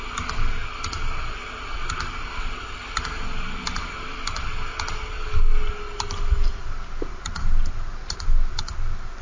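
Computer mouse clicking: a couple of dozen sharp clicks at irregular spacing over a faint steady hum.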